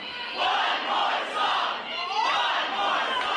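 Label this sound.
crowd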